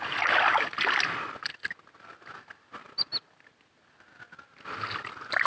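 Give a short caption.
Hands and arms splashing and sloshing in a shallow muddy pool while digging and groping into a crab burrow, in irregular bursts with short pauses.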